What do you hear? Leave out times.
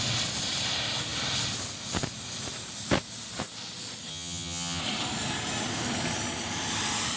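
Gas welding torch flame hissing steadily, with a low hum underneath and a few short sharp clicks.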